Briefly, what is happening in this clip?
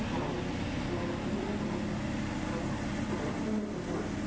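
Heavy diesel engine running steadily as a Hamm 3410 single-drum roller drives down the self-loader truck's ramps onto the ground.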